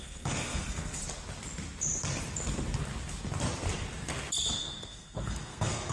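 Indoor football in a wooden-floored sports hall: the ball is kicked and bounces with sharp knocks, over running footsteps. Trainers give short high squeaks on the floor four times.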